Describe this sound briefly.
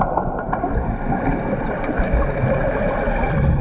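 Underwater sound from a camera submerged in a swimming pool: muffled bubbling, gurgling and small knocks from swimmers moving through the water, over a steady hum.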